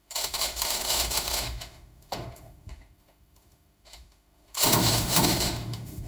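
A 2-ton chain fall's hand chain rattling and clicking through the hoist as it is hauled hand over hand, in two spells of about two seconds each, one starting just under half a second in and the other about four and a half seconds in, tightening the pull on a leaning 14-inch maple.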